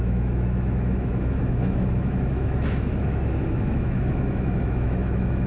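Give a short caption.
Unimog U1400's diesel engine running steadily under load while its front snowplow pushes snow, with a rushing noise over the engine's low drone.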